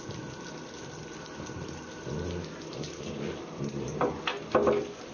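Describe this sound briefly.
Tap water running steadily into a bathtub.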